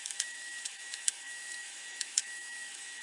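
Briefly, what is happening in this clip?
Workshop handling sounds.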